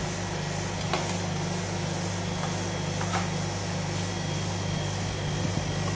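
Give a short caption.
Metal spatulas clicking and tapping on the steel freezing plate of a roll-ice-cream machine.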